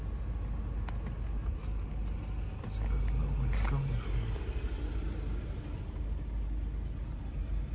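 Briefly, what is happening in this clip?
Steady low rumble in a car's cabin, with scattered clicks and knocks.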